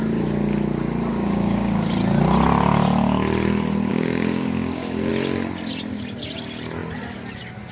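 A motor vehicle engine passing close by, growing louder to a peak about two seconds in, then fading away over the next few seconds.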